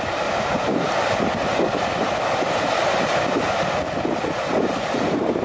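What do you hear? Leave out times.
Steady rushing noise of a flash flood of mud and debris surging past, mixed with wind buffeting the phone's microphone.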